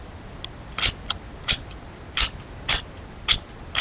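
Harley-Davidson Zippo lighter's flint wheel struck about seven times in quick succession, starting about a second in, giving short sharp clicks. The lighter is out of fluid, so it throws sparks but does not light.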